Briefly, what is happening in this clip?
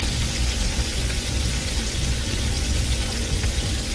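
Small chapila fish frying in hot mustard oil in a pan over medium heat: a steady sizzle with an occasional faint pop.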